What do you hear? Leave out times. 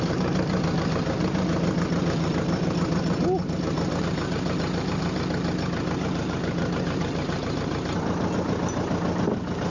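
Ford 861 Diesel tractor's freshly rebuilt four-cylinder diesel engine being started.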